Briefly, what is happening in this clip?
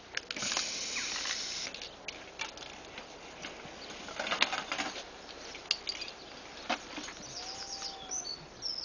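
Wire cage trap clinking and rattling as a slatted restraining comb is worked between its bars around a trapped badger.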